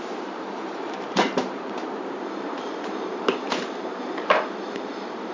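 A paring knife cutting into a raw chayote (chow chow) on a plastic cutting board: about six short, crisp clicks and taps, two of them close together, over a steady background hiss.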